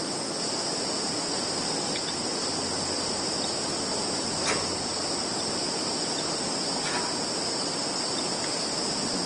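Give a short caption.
Field insects singing in a continuous, steady high-pitched chorus, with a few faint short ticks now and then.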